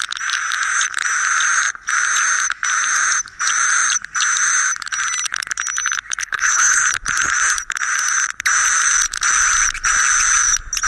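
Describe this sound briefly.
A recorded edible-nest swiftlet 'suara inap' (roosting call) track, the lure sound played in swiftlet houses to get the birds to settle and roost.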